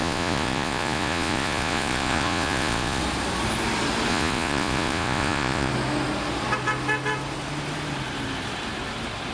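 NABI 40-SFW transit bus pulling away and driving off in street traffic, its engine running steadily with a held engine tone in the middle that then drops away. About six and a half seconds in, a vehicle horn toots four times in quick succession.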